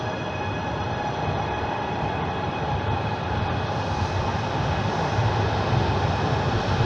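Electric double-deck commuter train running past along the platform of an underground station. A steady high-pitched electrical whine fades out over the first half, while the rumble of the wheels grows louder toward the end.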